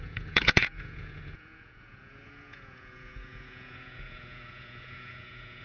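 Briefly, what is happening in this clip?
Arctic Cat snowmobile engine running under way, its pitch rising and falling with the throttle, with three sharp knocks along the ride.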